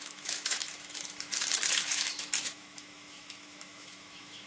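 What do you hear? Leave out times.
Small clear plastic bag crinkling as it is handled and pulled open, in two spells.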